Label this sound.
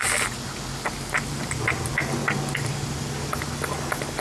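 aerosol spray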